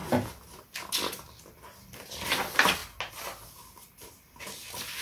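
Pages of a paperback picture book being opened and turned by hand, with several soft paper rustles and flaps.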